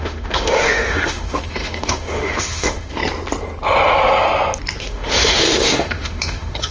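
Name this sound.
chewing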